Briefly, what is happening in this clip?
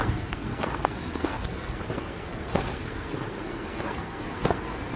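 Footsteps on a gravel path at a walking pace, a string of short crunches.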